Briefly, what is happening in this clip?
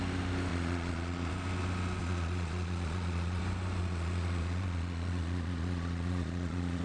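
Ford 4000 and 5000 tractor engines running steadily under load, side by side, working a PTO-driven trailed forage harvester that chops grass and blows it into a silage trailer. The result is a loud, even drone with a deep steady hum.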